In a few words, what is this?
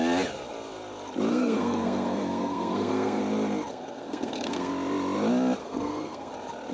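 dirt bike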